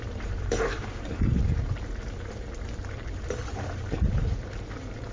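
Thick gravy simmering in a frying pan while a ladle stirs it, with a click of the ladle on the pan about half a second in and two soft low thuds.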